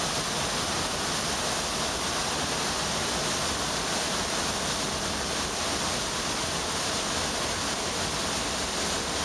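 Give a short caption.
Rapids and waterfall rushing: the Gardner River's whitewater pouring over boulders and down Osprey Falls, a loud, steady, unbroken rush of water.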